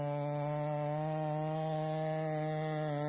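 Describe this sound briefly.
Gas chainsaw running at high throttle while cutting into a tree trunk.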